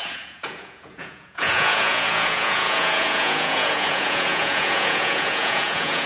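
Cordless impact wrench working the rear track bar bolt on a Jeep JK axle: a few short trigger blips, then a long, loud hammering run of about five seconds. A brief pause comes near the end, then it runs again.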